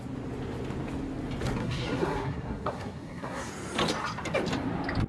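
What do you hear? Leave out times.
Indistinct voices talking in a building hallway over a steady low hum, with scattered clicks and knocks.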